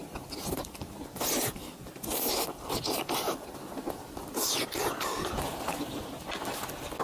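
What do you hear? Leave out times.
Close-up eating sounds of a person slurping strings of melted mozzarella cheese and chewing.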